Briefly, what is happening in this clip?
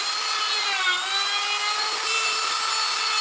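Makita trim router running at high speed as it cuts along the edges of a wooden cabinet door frame, its whine wavering in pitch as the bit takes load.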